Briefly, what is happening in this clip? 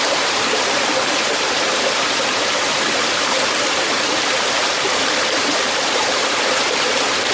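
Steady rush of flowing water, with faint scrapes of a Helle Eggen knife blade shaving thin curls down a wooden stick to make a feather stick.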